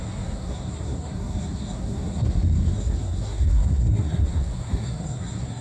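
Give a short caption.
Outdoor evening ambience: a steady high-pitched insect drone over a low rumble.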